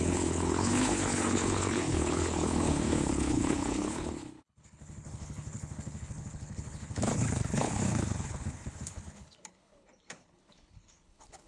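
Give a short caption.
Trail motorcycle engine running and revving.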